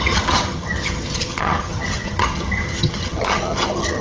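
A few faint, scattered taps and knocks, the clearest about one and a half seconds in and near the end, over a low steady hum.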